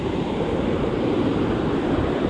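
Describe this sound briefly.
Surf breaking and washing up the sand in a steady, loud rush, with wind buffeting the microphone.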